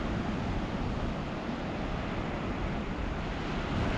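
Ocean surf washing and breaking along the beach, with wind rushing over the microphone; a steady loud noise that swells a little near the end.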